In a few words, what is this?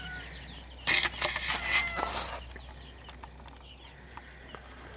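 chicks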